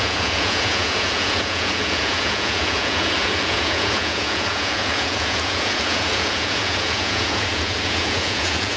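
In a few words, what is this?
freight train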